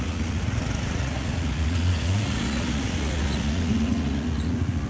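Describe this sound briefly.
Steady city street traffic, with motor vehicle engines running and passing, under people talking.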